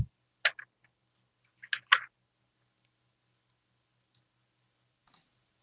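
A few short, sharp clicks of a computer mouse: one under a second in, a close pair around two seconds, and two fainter ones later.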